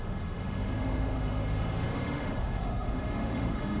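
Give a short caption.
Outdoor street-market ambience dominated by a steady low rumble of traffic and vehicle engines, with faint distant voices.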